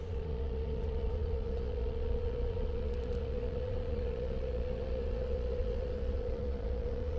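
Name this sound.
motor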